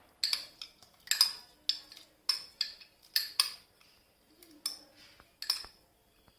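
A steel spoon clinks and scrapes against a glass bowl while scooping soaked rice out of it: about ten sharp, ringing clinks at irregular intervals.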